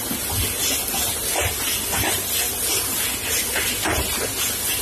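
Wooden spatula knocking and scraping against a nonstick kadai while stirring grated bottle gourd frying in ghee. There are soft, irregular knocks about once every half second to a second, the loudest about four seconds in, over a faint steady hiss.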